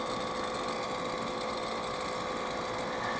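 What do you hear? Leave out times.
Steady vehicle running noise, engine and tyres on the road, with a constant hum, picked up by a dashcam inside the cabin while driving at steady speed.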